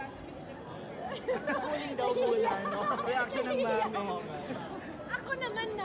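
Speech only: several voices talking over one another in a large, echoing hall, with background chatter.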